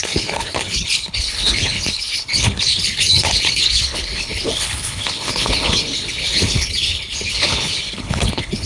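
Birds chirping in the background, with scattered small clicks and scrapes of a hand tool picking at rotted wood and soil in the hollow of a Chinese elm's dead wood.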